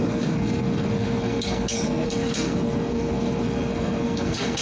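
Metal clinks and taps from a slotted steel strip being handled and fitted: a few sharp knocks about two seconds in and a quick cluster near the end, over a steady hum.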